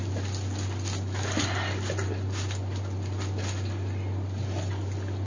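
Pizza slices being pulled apart and lifted out of a cardboard delivery box: soft tearing and handling with scattered light clicks and taps, a sharper tap about one and a half seconds in, over a steady low hum.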